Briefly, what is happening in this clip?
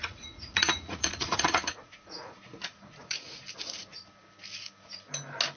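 Apples being grated with their skins on against a stainless steel hand grater in a glass bowl: quick, repeated rasping strokes.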